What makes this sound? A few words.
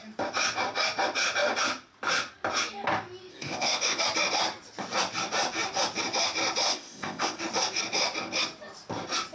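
hand plane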